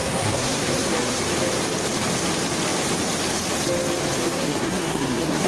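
Heavy rain pouring down onto a wet street, a loud, steady hiss, with a low steady hum underneath.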